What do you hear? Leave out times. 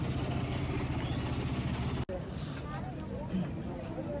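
Street-market ambience.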